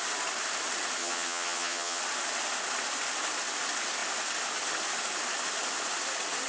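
Steady rushing noise, like running water, holding an even level throughout.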